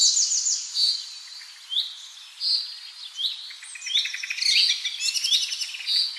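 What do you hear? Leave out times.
Songbirds chirping and calling in quick, overlapping high phrases and trills.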